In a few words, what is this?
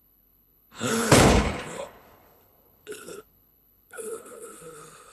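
gunshot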